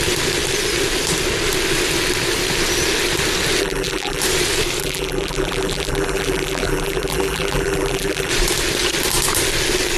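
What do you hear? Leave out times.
Potatoes and peas sizzling in a stone cooking pot, with a wooden spoon stirring and scraping against the pot and occasional small knocks.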